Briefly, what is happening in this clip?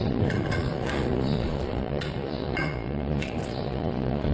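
A metal ladle clinks against a saucepan and serving bowl as thick peanut stew is ladled out. There are several light clinks.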